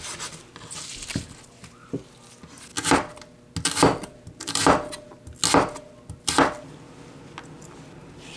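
Kitchen knife chopping on a wooden cutting board: soft slicing through a bunch of chives at first, then five sharp strokes a little under a second apart cutting carrot sticks.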